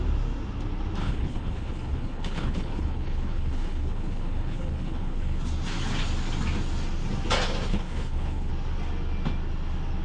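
Scania OmniCity bus's engine running with a steady low rumble, heard from inside the passenger saloon. A short sharp hiss of air comes about three-quarters of the way through.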